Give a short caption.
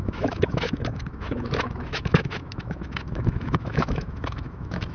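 Knocks, taps and scrapes as a sheet of plywood is pushed and tapped into place against a boat's transom and clamped along its top edge.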